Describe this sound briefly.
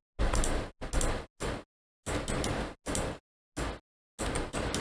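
Computer mouse and keyboard clicks while operating modelling software: about a dozen short, irregular bursts of clicking, some holding two or three clicks in quick succession, each cut off into dead silence.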